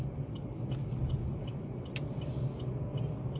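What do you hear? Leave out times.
Car running and driving, heard from inside the cabin.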